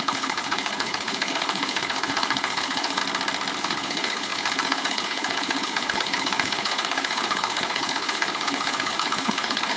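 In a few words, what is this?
sewing machine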